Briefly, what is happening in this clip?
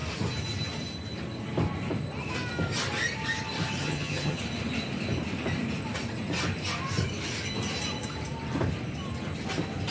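Boat-shaped cars of a kiddie ride rolling along their wavy steel track: a steady rumble of wheels on rail with irregular knocks and a few short high squeaks.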